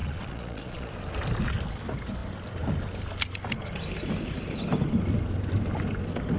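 Wind buffeting the microphone and water moving against a small boat, a steady low rumble. About three and a half seconds in come a few sharp clicks and a brief faint whir from a spinning reel being worked while slow-jigging.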